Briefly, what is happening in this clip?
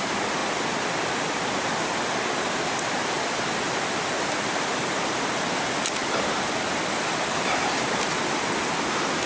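A steady, even rushing noise, like running water or hiss, with a few faint ticks.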